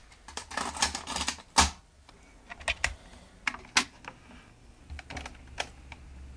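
Timex Sinclair 2020 cassette recorder's mechanical piano-key buttons being pressed, a series of sharp clicks and clunks, with a cable plug being pushed into a jack partway through.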